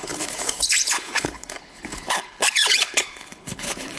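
Styrofoam packing shell squeaking and creaking as it is handled and its foam halves rub against each other: several short squeaks with wavering pitch, the loudest a little past the middle.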